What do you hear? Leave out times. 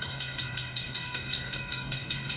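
Railroad crossing bell ringing steadily with rapid, evenly spaced strikes while the crossing signals are active.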